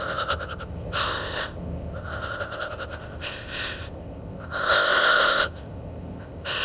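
A person's heavy breathing: about seven drawn-out breaths in and out with short pauses between them, the longest and loudest about five seconds in.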